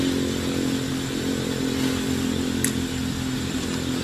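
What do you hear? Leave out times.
A small engine running at a steady pitch.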